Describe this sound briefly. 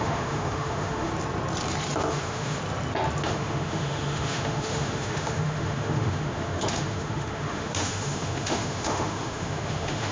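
Tomato-onion curry gravy bubbling at a boil in a steel pot, a steady simmering hiss, with about half a dozen short sharp knocks as fried cabbage koftas are put into the pot.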